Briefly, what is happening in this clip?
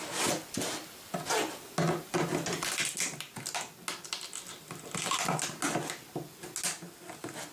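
Scissors cutting holes in the thin plastic of a 5-litre water bottle: a long run of irregular snips and plastic crackles.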